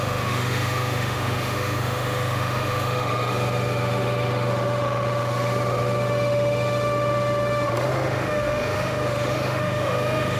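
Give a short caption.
Kohler Command Pro 9.5 hp single-cylinder engine of a Countyline 30-ton log splitter running steadily, freshly running well after its carburettor was cleaned of dirt.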